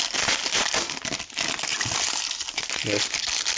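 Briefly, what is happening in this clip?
Silver foil wrappers of trading-card packs crinkling as hands open the packs and handle the cards, in a run of irregular crackly rustles.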